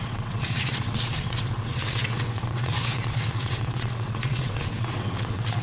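Old gearbox oil from a 1983 Honda CR250 trickling and dripping in a thin stream into a plastic drain pan, with irregular small crackly patters over a steady low hum.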